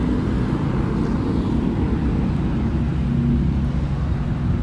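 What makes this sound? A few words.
car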